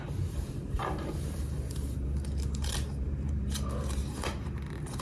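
A plush toy's cardboard hang tag being handled and turned over in the hands: scattered light papery rustles and small clicks, with two sharper clicks near the end.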